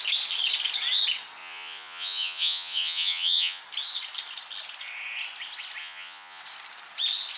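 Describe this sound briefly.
Small birds chirping and singing in repeated short bursts over the steady sound of a flowing stream.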